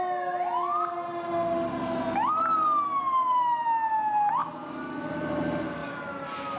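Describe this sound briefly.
Fire engine and rescue ambulance sirens.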